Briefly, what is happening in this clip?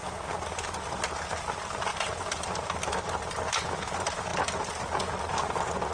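Wood fire crackling in a fireplace: a steady hiss with frequent, irregular sharp pops and snaps.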